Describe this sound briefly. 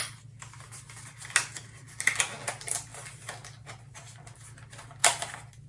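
Paper packaging of a lip balm being handled and opened.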